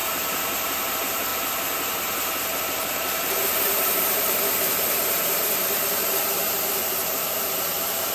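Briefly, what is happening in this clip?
Proofy BSM-2000 edge sander.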